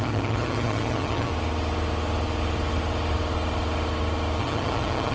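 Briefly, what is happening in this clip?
A standing Enshu Railway 2000-series electric train hums steadily from its onboard equipment while stopped at the platform.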